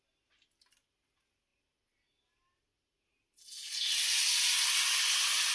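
Hot refined oil in a kadai sizzling loudly as a whole marinated chicken is laid into it, starting suddenly about three and a half seconds in and holding as a steady hiss. Before it, only a few faint handling clicks.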